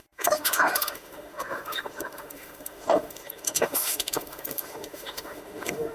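A thin metal stick scraping and tapping against a small plastic tray as brown powder is stirred into a clear glue, in irregular clicks and scrapes with two sharper taps, near the start and about two and a half seconds in.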